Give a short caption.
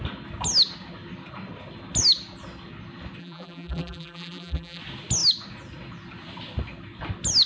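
Female white-eye (pleci) giving short, high calls that each sweep sharply downward, about six at uneven gaps, the call of a female in breeding condition calling to a male. Soft thumps and wing flutters come between the calls as the bird hops about its cage.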